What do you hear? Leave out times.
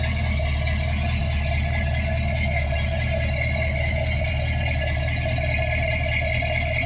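Ford 302 cubic-inch V8 with a Flowmaster exhaust idling steadily just after a start.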